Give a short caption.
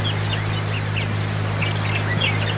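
Small birds chirping and twittering in short, scattered calls over a steady low hum from the soundtrack.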